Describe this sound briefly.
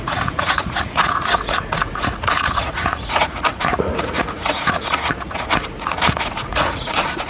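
Rapid, irregular metal clicking and light scraping as the oil drain plug bolt is screwed back into the oil pan by hand and with a wrench.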